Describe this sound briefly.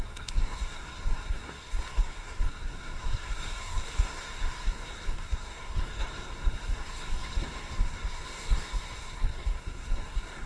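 Sea waves washing against the rocks.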